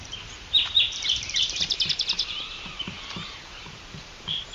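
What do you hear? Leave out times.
Songbirds singing in a morning chorus.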